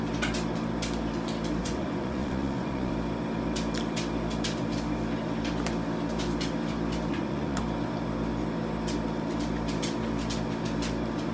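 Steady low room hum, with faint irregular clicks scattered through it.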